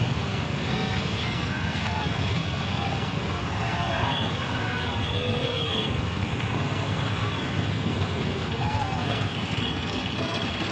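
Busy road traffic: the engines and tyre noise of cars, trucks and motorbikes moving slowly in a crowded procession. People's voices call out over it, and short high steady tones sound now and then.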